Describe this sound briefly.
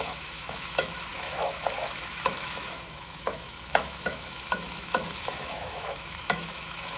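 Lentils, onion and diced tomato frying in olive oil in a pan, a steady sizzle, while a wooden spoon stirs them with frequent irregular taps and scrapes against the pan.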